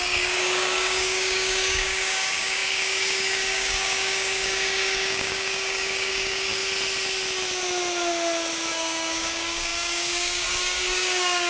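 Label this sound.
router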